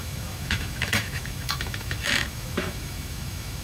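About five faint clicks and taps of small objects being handled, the sharpest a little over a second in and a slightly longer scraping tap just past two seconds.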